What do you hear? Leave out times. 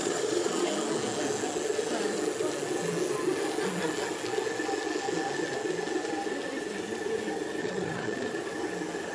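Steady, indistinct crowd chatter of an exhibition hall, with a thin steady high tone running through it.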